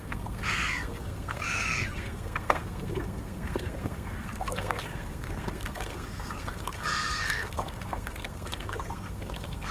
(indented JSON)
{
  "title": "Petit Port, Aix-les-Bains, France - Charters des neiges",
  "date": "2017-12-16 10:35:00",
  "description": "Près du lac du Bourget au bout d'une digue du Petit Port d'Aix-les-Bains les clapotis de l'eau dans les rochers, passages d'avions venant de l'aéroport de Chambéry. C'est l'hiver les touristes viennent skier en Savoie.",
  "latitude": "45.69",
  "longitude": "5.89",
  "altitude": "232",
  "timezone": "Europe/Paris"
}